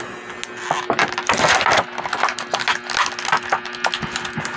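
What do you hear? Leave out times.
Clear plastic blister packaging being handled, with crinkles and irregular sharp clicks, and small plastic flame effect pieces tapped down onto a tabletop.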